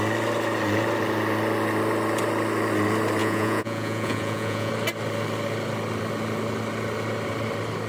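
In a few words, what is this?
backhoe loader engine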